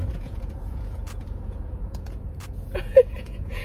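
Steady low rumble inside a parked SUV's cabin with its engine idling, with a few faint clicks and one short sharp knock about three seconds in.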